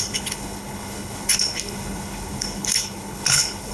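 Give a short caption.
Scattered clicks and taps of plastic and metal torch parts being handled and fitted together, the battery holder going into the torch body.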